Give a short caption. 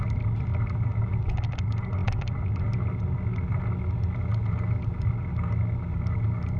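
Steady low rumble of wind and road noise picked up by a GoPro Hero 4 Silver on a moving bicycle, with scattered faint clicks and rattles.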